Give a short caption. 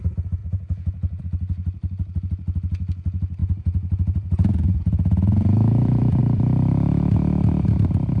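Brand-new YCF Pilot 150e pit bike's single-cylinder four-stroke engine running and being ridden, its pitch rising and dropping several times as it is revved up and eased off.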